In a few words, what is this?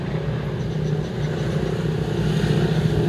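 engine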